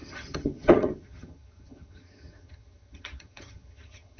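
A few soft thumps and knocks, the loudest about a second in, then scattered light clicks: cats' paws and bodies bumping and stepping on a pool table's rail.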